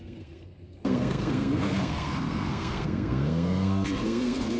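Dirt bike engines on a motocross track, cutting in loud about a second in. The engines rev up and down, with one long rise in pitch under acceleration that drops back about four seconds in.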